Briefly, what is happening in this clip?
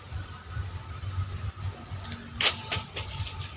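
Wire-mesh trap being handled, giving a few scattered sharp clicks and rattles of the metal mesh.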